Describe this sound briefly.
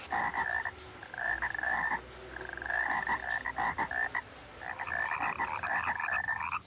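A chorus of frogs croaking in rapid pulses, over a steady high-pitched trill.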